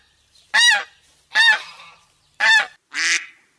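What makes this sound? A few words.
duck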